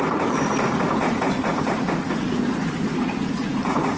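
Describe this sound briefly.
Wort running through a vinyl tube into a glass carboy topped with sanitizer foam.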